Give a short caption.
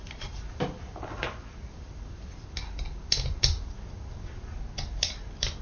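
Small steel screws clinking and clicking as they are set one by one into the top cover of a Weber 26 IMB carburettor and lightly started in their holes; an irregular scatter of light metallic clicks.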